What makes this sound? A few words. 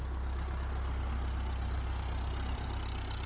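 tractor engine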